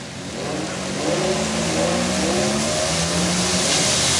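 Ferrari V8 engines (an F430, then a 458 Italia) accelerating out of the lot, the engine note rising in several upward glides. Tyre hiss on the wet road grows toward the end.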